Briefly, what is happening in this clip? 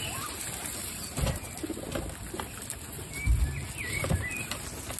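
A herd of guinea pigs eating fresh grass on straw: steady rustling and nibbling, with many faint, short high chirps scattered through.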